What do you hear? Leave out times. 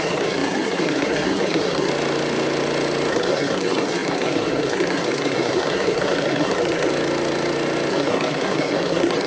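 Gasoline engine of a Harbor Freight portable band sawmill running steadily under load as the band blade saws through an oak log.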